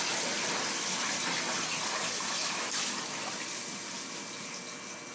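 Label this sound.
fish tank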